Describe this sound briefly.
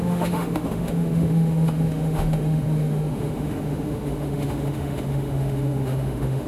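Airbus A320 cabin noise at the stand: a steady hum that slowly falls in pitch throughout.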